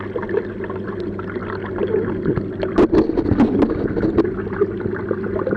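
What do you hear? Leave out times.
A microphone submerged in a swimming pool: muffled underwater sound with a steady low hum, bubbling and scattered clicks.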